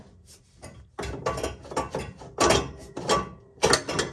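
Willys Jeep exhaust pipes scraping and clanking metal on metal as the long exhaust pipe is twisted and tugged off the exhaust manifold pipe at their slip joint, in a string of short rasps and knocks.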